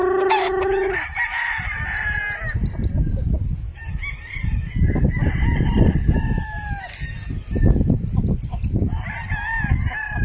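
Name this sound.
rooster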